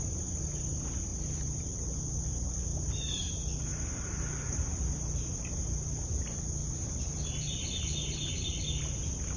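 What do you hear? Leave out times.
Steady, high-pitched chorus of insects, crickets or similar, at a pond's edge.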